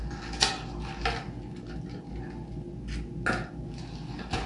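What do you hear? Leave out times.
A few soft clicks and knocks.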